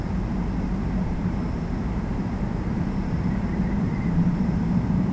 Roche Merveilleuse, Réunion - Calme de la forêt sans le tourisme héliporté (matin)
Les oiseaux ont encore l'habitude de ne pas être actifs aux horaires habituellement occupé par les hélicoptères.